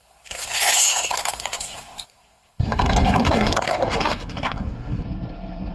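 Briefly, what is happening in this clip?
A car tyre rolling over and crushing small objects.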